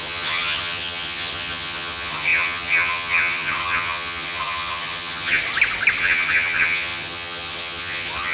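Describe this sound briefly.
Steady rain falling with birds calling over it.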